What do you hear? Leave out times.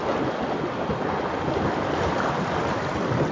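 Swift, muddy river rushing steadily through rapids, a continuous loud wash of moving water.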